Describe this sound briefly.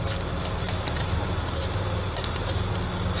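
Knitting needles clicking faintly now and then as stitches are worked with pink yarn, a dozen or so scattered small ticks over a faint steady low hum.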